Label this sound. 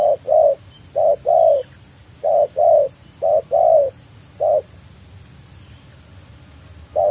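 dove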